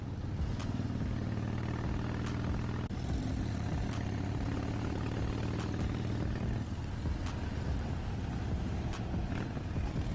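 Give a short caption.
Harley-Davidson V-twin motorcycle engine running steadily at cruising speed, heard from on board the bike, with small rises and falls in engine speed.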